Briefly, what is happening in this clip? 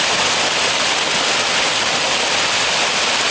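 Water rushing and splashing close up as a small mountain stream cascades over rocks.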